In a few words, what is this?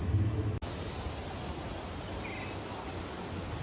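rushing water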